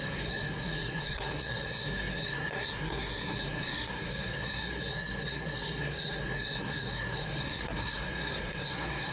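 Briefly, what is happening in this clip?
Night chorus of frogs and insects: a steady pulsing trill and a steady shrill tone over a low hum.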